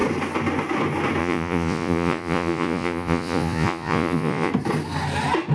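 Loud din of a large crowd with drumming and frequent sharp cracks and hits throughout.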